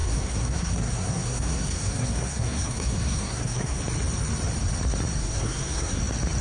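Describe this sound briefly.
Insects chirring steadily in several high, unbroken tones, over a low steady rumble.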